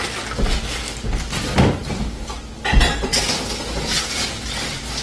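Kitchen handling sounds: a few separate knocks and clinks of pots and utensils, the loudest about two and a half seconds in and followed by a brief rustle, while a plastic bag of frozen corn on the cob is handled.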